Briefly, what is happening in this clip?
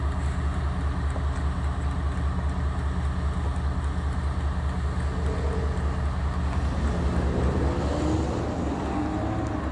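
DL-class diesel-electric locomotive idling steadily at a standstill, a deep, even engine note.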